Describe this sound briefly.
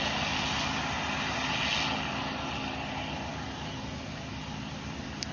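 New Holland CSX 7050 combine harvester running steadily as it harvests standing wheat.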